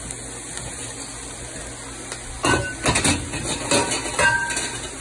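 Several sharp knocks and clinks against a ceramic-coated frying pan, a few ringing briefly, starting about halfway through as chopped leftover rotti is tipped into the pan. The first knock is the loudest.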